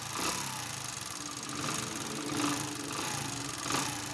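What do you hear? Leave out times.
Hero HF Deluxe's single-cylinder four-stroke engine idling, heard up close at the cylinder head, with a fast ticking clatter and a few louder knocks. The clatter is a very irritating tappet noise, which the mechanic suspects comes from loose tappets (too much valve clearance).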